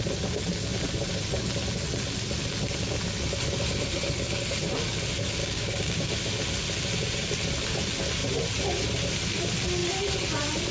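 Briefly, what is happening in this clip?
Bacon frying in a skillet: a steady sizzle that grows gradually louder as the bacon heats and starts releasing its fat.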